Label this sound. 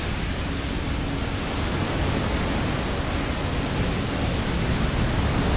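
noise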